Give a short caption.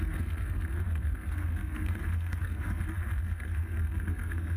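Steady, loud low rumble of wind and road vibration picked up by a seat-post-mounted GoPro Hero 2 on a moving road bicycle.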